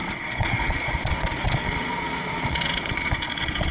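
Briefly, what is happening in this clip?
Vintage motocross bike's engine heard from its handlebar-mounted camera, the revs rising and falling as it is ridden over a rough dirt track. Knocks from the bumps run throughout.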